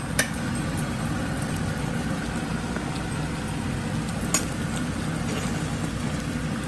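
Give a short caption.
Mutton braising in a pot of korma, a steady low bubbling and sizzling, with a few sharp clicks scattered through it.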